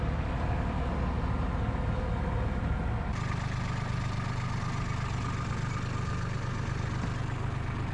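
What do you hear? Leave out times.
Kubota combine harvester's diesel engine running steadily.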